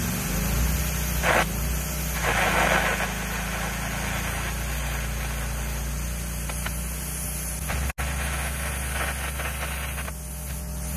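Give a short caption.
Arc gouging steel.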